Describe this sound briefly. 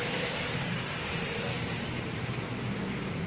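Steady road traffic noise, with a low engine hum under it.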